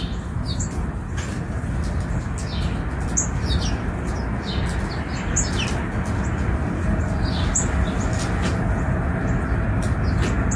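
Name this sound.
bird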